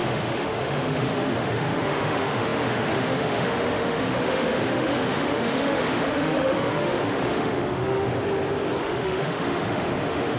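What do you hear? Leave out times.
A pack of dirt-track race cars running laps, their engines making a loud, continuous mixed roar. The engine pitch rises and falls as cars come off and into the turns.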